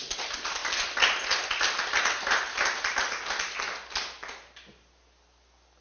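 Audience applauding: a round of clapping for about five seconds that dies away near the end.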